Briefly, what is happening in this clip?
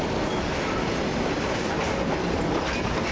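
Hershey electric railcar running along the track, heard from inside the carriage with its windows open: a loud, steady rumble of wheels on rail with faint irregular clicks.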